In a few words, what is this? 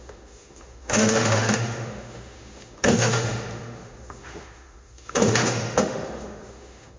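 cable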